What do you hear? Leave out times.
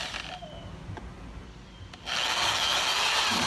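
Corded electric drill boring two holes through a kayak's plastic hull.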